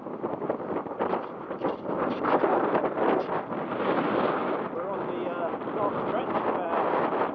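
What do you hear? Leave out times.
Wind buffeting the microphone of a camera on a moving bicycle: a rushing noise that swells and falls in gusts.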